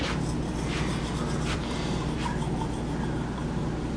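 A manual toothbrush scrubbing teeth: a quick, irregular series of short scratchy strokes that thin out after about two seconds, over a faint steady low hum.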